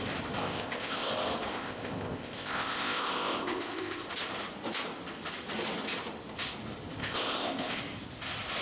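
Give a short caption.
Network Rail ballast hopper wagons of an engineering freight train rolling past with a steady rail rumble. Their wheels click sharply and irregularly over rail joints.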